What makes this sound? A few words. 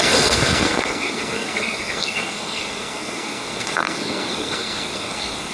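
riverbank ambience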